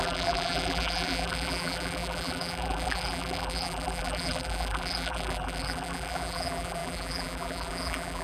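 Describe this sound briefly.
Insects chirping in a steady, even pulse, over the low rumble of a slow-moving diesel locomotive and train.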